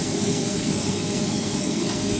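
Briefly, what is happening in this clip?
Beef sizzling on a Korean BBQ tabletop grill, a steady hiss over a steady low rumble, with a few faint clicks of metal tongs turning the meat.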